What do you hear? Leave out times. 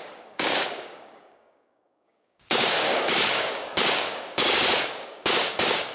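Full-auto Bushmaster AR-15 in 5.56 firing burst after burst, each trailing off in echo.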